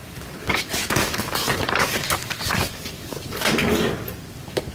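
Pages of a picture book being turned and handled: a run of soft paper rustles and flaps, starting about a second in.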